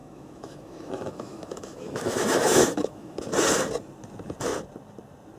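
A cardboard box being handled and turned over in the hands: three scraping rustles, the first and longest about two seconds in.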